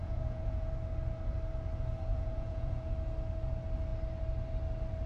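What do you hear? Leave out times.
GE U40 diesel-electric locomotive's engine running steadily, a low rumble with a constant high whine over it.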